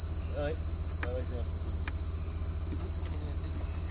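Dense night chorus of crickets and other insects: a steady, unbroken high shrill, over a steady low hum.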